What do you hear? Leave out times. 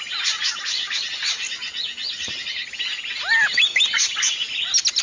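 Dense, noisy chorus of many small birds chirping and trilling at once: a bird-lure (pikat) recording built around agitated drongo calls.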